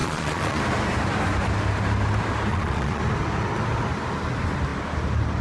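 City street traffic: a passing car whose noise is loudest at first and fades away, over a steady low hum.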